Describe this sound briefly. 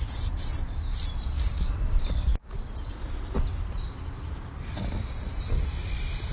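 Aerosol spray paint cans hissing as paint is sprayed onto a wall: first a run of short, quick bursts.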